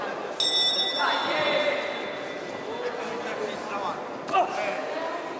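Boxing ring bell struck once about half a second in, ringing on and fading over a couple of seconds as the round starts, heard over voices in a reverberant hall.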